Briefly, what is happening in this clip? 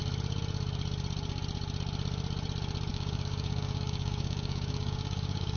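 Vermeer CTX50 mini skid steer's engine running steadily just after starting, with a wavering tone over it as the bucket is moved.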